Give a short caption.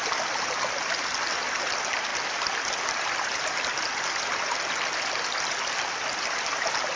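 Running river water, a steady, unbroken rush of flowing water.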